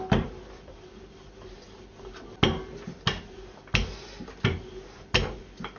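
Long wooden rolling pin working a sheet of dough on a silicone pastry mat, knocking on the worktop with the strokes: two knocks close together near the start, then a run of sharp knocks about one every two-thirds of a second from about two and a half seconds in.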